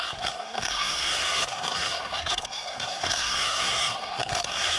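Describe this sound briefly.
Team Associated B5M electric 2WD RC buggy racing, heard from a camera mounted on the car: the electric motor and drivetrain whine, rising and falling in pitch as the car accelerates and slows. Under it runs the rumble of tyres on the track, broken by sharp knocks and clatter from jumps and landings.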